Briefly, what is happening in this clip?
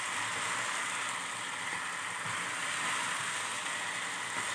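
Chicken pieces in spicy masala sizzling and frying in a pan.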